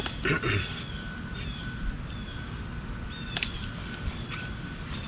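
Outdoor background of faint bird chirps over a steady low rumble, with a few sharp clicks from cable and tool handling.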